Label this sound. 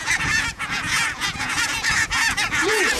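geese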